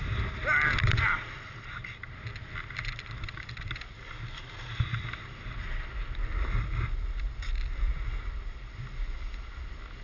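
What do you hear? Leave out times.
Snowboard sliding and scraping over packed snow, rising and falling in waves as the board turns, with wind rumbling on the camera's microphone.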